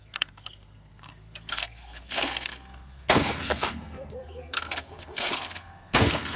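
Shotgun firing at thrown clay targets: several sharp shots, the loudest about halfway through and near the end.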